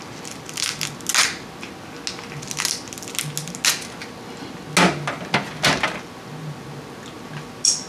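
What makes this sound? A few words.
crab shell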